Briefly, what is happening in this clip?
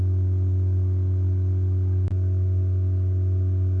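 A small open motorboat's engine running steadily at speed, a loud, even drone with a low hum that does not change.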